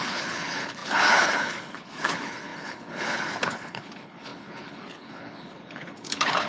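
Rummaging through trash: irregular rustling and scraping of handled items, with scattered sharp knocks and clicks.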